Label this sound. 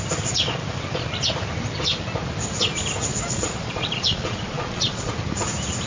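sunbird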